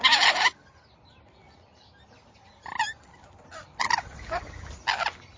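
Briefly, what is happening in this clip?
Rainbow lorikeet calling: a string of short squawks and chattering calls.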